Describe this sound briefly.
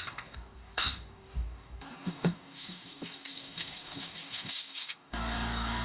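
Metal scooter drivetrain parts clinking and knocking as they are handled, with several sharp ringing clinks.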